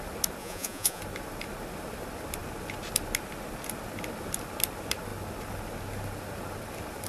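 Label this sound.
lock pick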